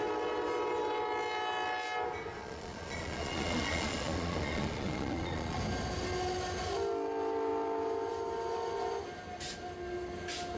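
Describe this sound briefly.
Amtrak passenger train passing a grade crossing. The locomotive's multi-chime air horn sounds a long chord.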